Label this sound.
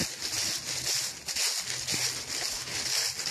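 footsteps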